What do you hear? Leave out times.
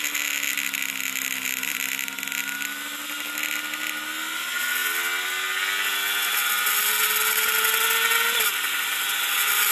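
Kawasaki ZXR400's inline-four engine at race pace.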